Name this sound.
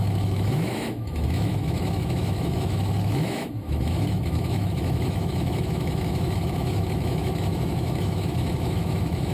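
race car engine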